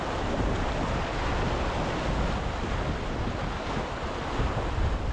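Steady wind buffeting the microphone together with water rushing along the hull of a Farr 280 racing sailboat moving at about eight knots.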